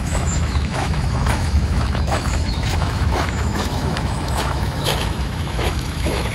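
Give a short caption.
Footsteps walking on a gravel-and-dirt park path, many small irregular steps, with the voices of passers-by and a low rumble underneath.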